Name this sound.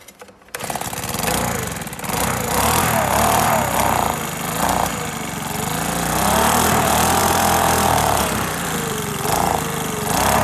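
leaf blower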